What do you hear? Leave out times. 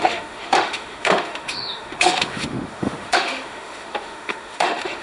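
Hands and forearms striking the wooden arms and trunk of a Wing Chun wooden dummy (mook jong): an irregular run of sharp wooden knocks, often several in quick succession.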